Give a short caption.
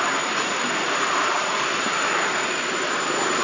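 Steady outdoor background noise with faint, scattered high calls.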